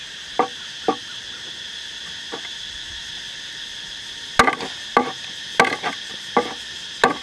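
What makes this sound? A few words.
cleaver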